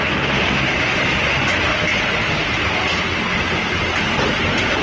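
Tour coach driving slowly past on a wet road: engine running low under a steady hiss of tyres on the wet surface, with scattered sharp clicks. No telolet horn sounds.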